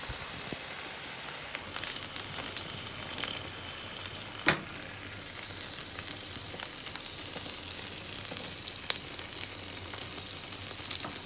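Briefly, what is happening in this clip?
Bacon and cheese sizzling inside a closed stovetop hot sandwich maker over a gas flame: a steady hiss full of fine crackles.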